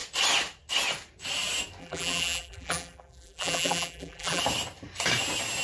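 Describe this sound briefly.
Cordless impact wrench turning the screws of coil-spring compressors on a car strut, in a string of short hammering bursts.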